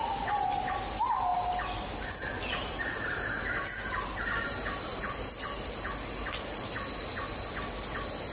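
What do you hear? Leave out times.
Forest ambience.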